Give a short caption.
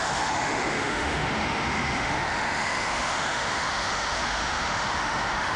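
Steady traffic noise from cars passing along a city street.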